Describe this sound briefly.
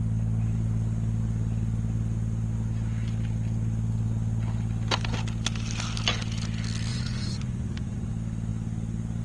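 A narrowboat's engine running steadily, a constant low hum.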